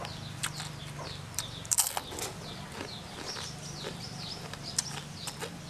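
Birds chirping around in quick, short falling chirps, over a steady low hum, mixed with crisp crunches of fried frog being chewed; the loudest crunch comes about two seconds in.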